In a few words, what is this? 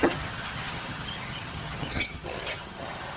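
press cups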